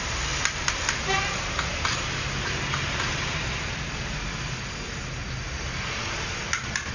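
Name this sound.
hand tools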